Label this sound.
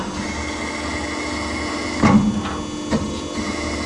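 hose crimper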